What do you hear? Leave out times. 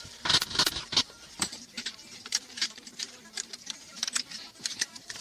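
Small metal screw clamps being handled and fitted onto a knife's wooden handle scales.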